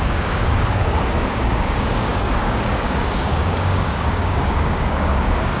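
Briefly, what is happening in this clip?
Steady low rumble of downtown street traffic, with no single sound standing out.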